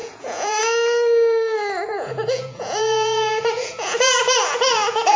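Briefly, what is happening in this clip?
An eight-month-old baby crying in a string of loud cries.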